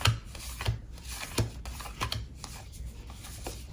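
1991-92 Fleer basketball trading cards being flipped through one at a time, a soft papery flick or slide about every two-thirds of a second.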